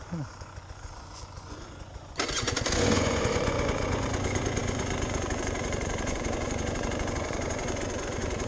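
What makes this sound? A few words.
motorcycle engine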